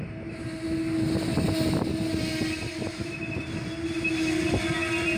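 MARC bilevel commuter coaches rolling past close by, the wheels clicking over rail joints. A steady whine runs underneath, and thin high-pitched wheel squeals come in near the end.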